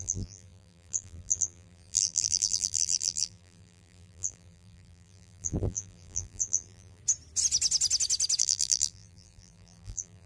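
Olive-backed sunbird singing: sharp, high chirps repeated every half second or so, broken by two fast rattling trills, one about two seconds in lasting about a second, the other about seven seconds in lasting a second and a half. Two soft low thumps come about a second and about five seconds in.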